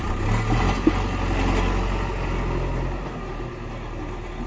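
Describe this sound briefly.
JCB 3DX backhoe loader's diesel engine running under load while it works the loader.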